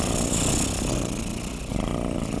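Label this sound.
cat purr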